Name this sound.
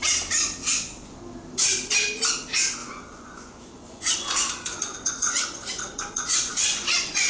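puppy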